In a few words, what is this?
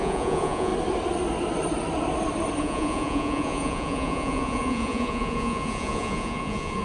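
subway train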